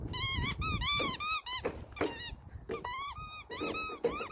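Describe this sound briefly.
Squeaky toy ball squeaking over and over as a puppy chews it.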